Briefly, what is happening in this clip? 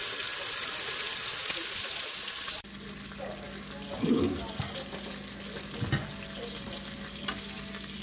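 Beef short ribs searing in hot oil in an electric cooker's pot, a steady sizzle, with a few sharp clicks as metal tongs turn the meat.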